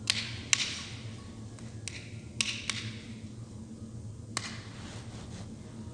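About six sharp clinks and taps of altar vessels, chalice and paten, being handled on the altar, some with a brief ring, over a low steady hum.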